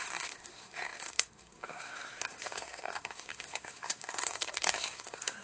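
Plastic cling wrap crinkling and tearing as it is peeled off a plastic takeout bowl, with a couple of sharp snaps.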